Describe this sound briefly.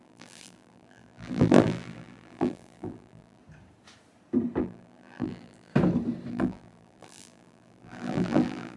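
Wooden drawers of a teak sideboard slid back into their openings and pushed shut.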